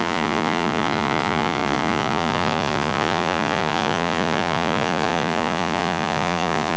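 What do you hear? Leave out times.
Dynapac PL2000LS cold milling machine working under load: a steady heavy diesel drone with a dense grinding rush from the cutting drum and the millings pouring off the conveyor into a side-dump trailer. A semi tractor's diesel runs close by.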